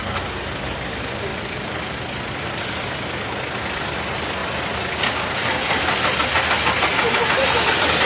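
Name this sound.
car engine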